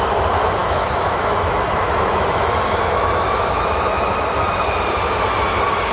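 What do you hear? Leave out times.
Jet engines running.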